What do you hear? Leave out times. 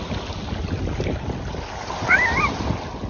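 Wind buffeting the phone's microphone, with lake water lapping and splashing at the shore.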